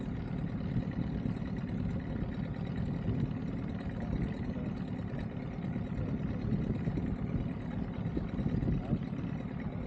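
Outboard motor of an inflatable boat running steadily under way, a continuous low rumble.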